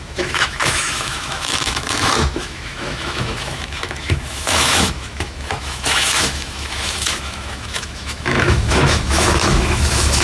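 Small hand saw cutting through expanding spray foam that has set but is still a little sticky, in uneven strokes with short pauses between them.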